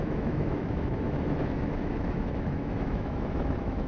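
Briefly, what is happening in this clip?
Suzuki GSX-R750 motorcycle's inline-four engine running at freeway speed.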